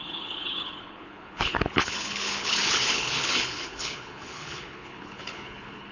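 Masking tape being pulled off its roll and pressed onto a wall: a few sharp knocks about one and a half seconds in, then a rasping peel of tape lasting about two seconds, followed by softer rubbing.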